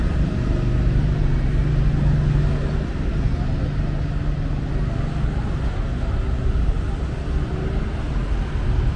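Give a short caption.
Street traffic: car engines running and passing with a steady low rumble.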